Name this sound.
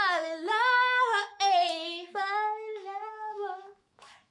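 woman singing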